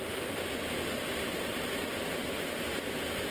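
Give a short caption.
Steady cockpit noise of a BAC Jet Provost in flight.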